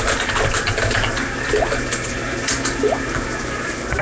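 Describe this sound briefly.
Typing on a computer keyboard.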